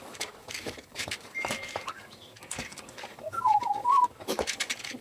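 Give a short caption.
Scattered light clicks and taps as ceiling light fittings are unscrewed and taken down.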